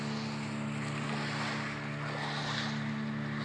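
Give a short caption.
Fishing boat's engine running steadily at cruising speed, with water rushing and splashing along the hull.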